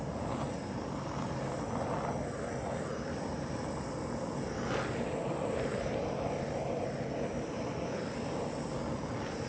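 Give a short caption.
A handheld heating tool held over wet epoxy resin, running with a steady, unbroken rushing noise; the heat pops surface bubbles and makes the white cell paste lace up into cells.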